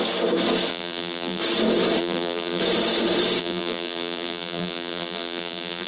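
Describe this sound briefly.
Artificial rain from a paludarium's rain system pattering steadily into the tank, a continuous splashing hiss.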